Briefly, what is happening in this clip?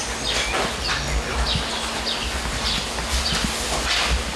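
Ballot papers and envelopes being handled.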